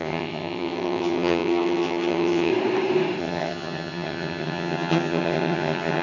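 Inside a JR Kyushu 305 series electric train car, heard from the floor above the brake control unit: a steady hum of underfloor equipment with a held mid-pitched tone. Near the end a whine starts to rise in pitch as the train begins to pull away.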